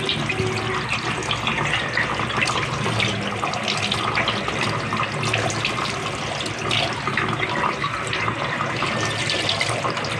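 Kitchen tap running into a stainless steel sink while whole tilapia are rinsed by hand under the stream, with small splashes and drips as the water runs over the fish.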